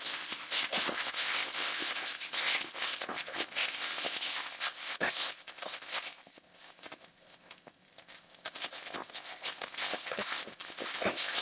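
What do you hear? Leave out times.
Clear plastic wrap being slit with a knife and pulled and crumpled off a cardboard box.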